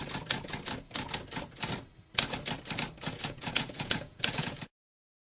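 Typewriter keys clacking in a fast, irregular run of strikes, with a brief pause a little before halfway, cutting off abruptly about a second before the end.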